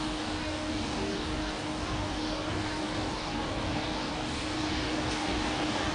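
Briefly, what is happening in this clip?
A train running on the line.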